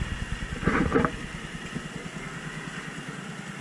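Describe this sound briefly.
Chevrolet Niva's engine heard at a distance as the SUV crawls through muddy puddles, its note rising and falling with the throttle.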